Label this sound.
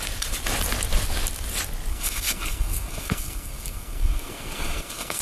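stone on metal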